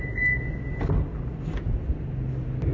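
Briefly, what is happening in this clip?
Clicks and clunks from a 2022 Toyota Hilux being unlocked with its smart key and its driver's door opened.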